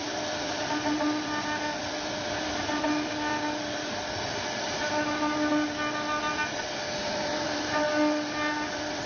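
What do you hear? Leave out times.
CNC router spindle whining steadily as its bit carves a wooden panel, with a hiss of cutting over a steady hum.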